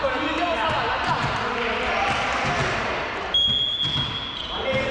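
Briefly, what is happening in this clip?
Players' voices in a large gym hall.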